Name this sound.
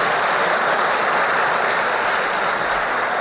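applause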